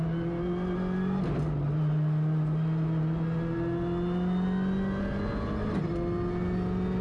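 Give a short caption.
Ford Fiesta R5 rally car's turbocharged four-cylinder engine at full stage pace. Its note climbs under acceleration and drops back again and again as it shifts and brakes, with a few sharp cracks along the way.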